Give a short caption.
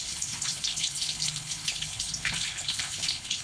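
Mustard seeds crackling and popping in hot oil in a steel kadai, a rapid irregular crackle.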